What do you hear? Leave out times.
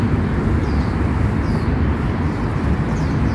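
Steady low rumble of city traffic.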